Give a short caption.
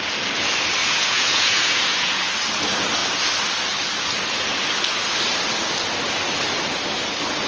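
Thunderstorm: steady rain falling and splashing on surfaces, with rumbles of thunder.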